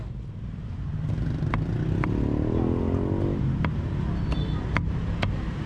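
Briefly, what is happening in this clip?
Steady low rumble of street traffic, with a string of irregular sharp knocks through most of it.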